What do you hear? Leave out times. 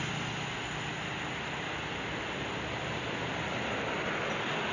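Road traffic passing on a hill road: motorcycles, a minivan and trucks drive by with a steady mix of engine and tyre noise.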